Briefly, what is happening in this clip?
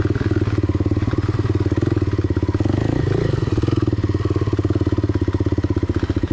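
Enduro motorcycle engine running continuously under way, its pitch rising and falling several times as the throttle is worked.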